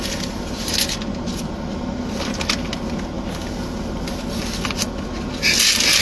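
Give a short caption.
Thin Bible pages being turned by hand.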